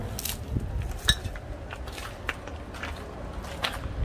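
Footsteps crunching on rubble and debris: a scatter of irregular crunches and clicks over a steady low rumble.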